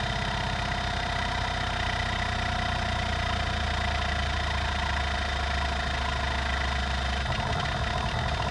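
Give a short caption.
1988 NEC D3122 20 MB hard drive running.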